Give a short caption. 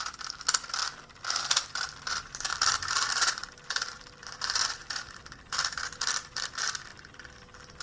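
GAN Megaminx being turned fast during a speedsolve: rapid plastic clicking and clacking of its faces, in quick runs with short pauses.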